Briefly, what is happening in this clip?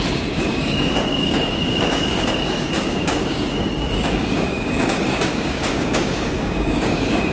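R160 E train rolling into the subway station: a steady low rumble with frequent clicks of wheels over rail joints.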